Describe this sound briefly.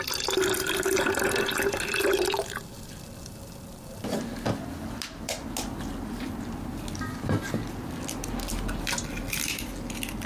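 Eggs being cracked one after another against the rim of an enamel basin and dropped in: a long run of separate sharp taps and cracks.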